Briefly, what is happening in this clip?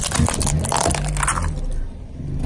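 A car tyre rolling slowly onto small plastic toys and crushing them, with a series of cracks, crunches and scrapes, over the steady low running of the car's engine.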